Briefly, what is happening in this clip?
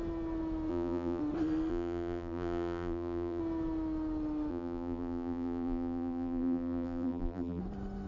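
BMW S1000RR's inline-four engine with an Akrapovic exhaust, heard from the rider's seat with wind rush.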